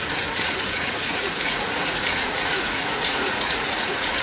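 Indoor bike trainer running under steady pedalling: a continuous even whir and rush from the trainer and the bike's drivetrain.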